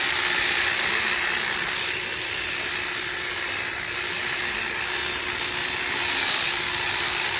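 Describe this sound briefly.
Handheld electric sheep-shearing clipper running steadily as its blades cut through a sheep's fleece: a constant motor hum under a loud hiss.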